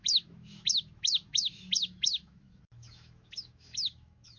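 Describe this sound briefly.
A bar-winged prinia (ciblek) singing hard.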